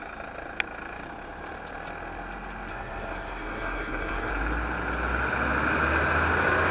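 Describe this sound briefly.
Engine of a 1984 International 1954 service crane truck as it drives close past and away.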